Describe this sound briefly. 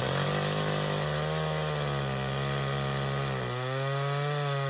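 Gas chainsaw running at full throttle and cutting through a log, its engine pitch dipping and climbing back a few times as the chain bites and frees in the cut.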